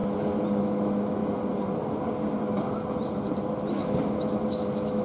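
Steady hum of an idling vehicle engine, with a few held tones, and a few faint high chirps about three and a half to four and a half seconds in.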